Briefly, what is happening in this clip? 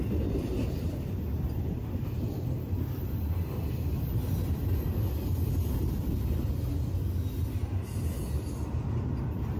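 Double-stack intermodal freight train's well cars rolling past at close range: a steady, heavy rumble of steel wheels on rail.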